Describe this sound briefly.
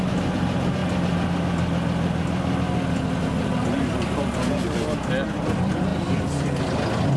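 A vintage bus engine runs steadily.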